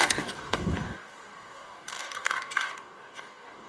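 Beyblade spinning tops clattering and scraping against each other and the plastic stadium in a run of quick clicks that dies away after about a second. A few lighter clicks follow about two to three seconds in.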